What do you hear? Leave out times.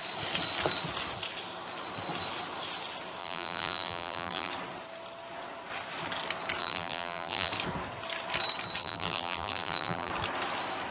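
Hart vacuum running steadily while it sucks up fluff and small hard debris from carpet, with irregular crunching clicks and rattles as beads and crumbs are pulled through the nozzle.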